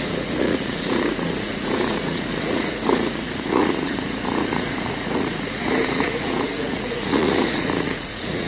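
A domestic cat purring faintly and steadily while being brushed, the purr swelling and fading in an even rhythm about every half second.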